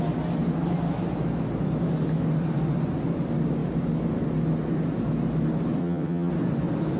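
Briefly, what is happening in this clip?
Steady low mechanical drone of the ferry's machinery, filling its enclosed steel vehicle deck.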